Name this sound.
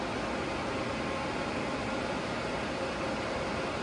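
car wash machine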